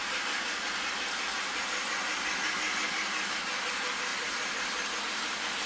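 Lionel LionChief Union Pacific Flyer O-gauge model steam train running laps around its oval of track, a steady mechanical running noise from the locomotive and its wheels on the rails.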